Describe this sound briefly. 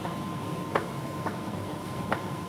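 Chalk writing on a blackboard.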